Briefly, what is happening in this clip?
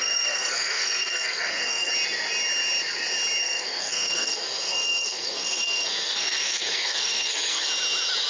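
Shrill insect chorus.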